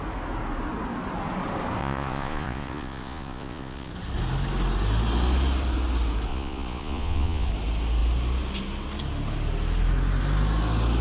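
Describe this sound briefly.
Cars driving past close by on a town street.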